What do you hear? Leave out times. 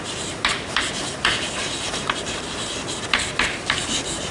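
Chalk writing on a chalkboard: a string of short, sharp irregular taps and light scratches as the letters are formed.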